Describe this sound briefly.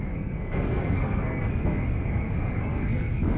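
Low, steady rumble hanging over the city in the wake of an airstrike explosion.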